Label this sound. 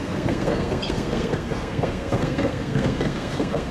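steam train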